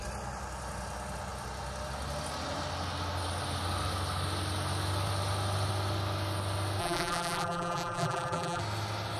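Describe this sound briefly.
Heavy diesel engines of a farm tractor and a fertilizer spreader truck working under load as the stuck truck is pulled out of the mud.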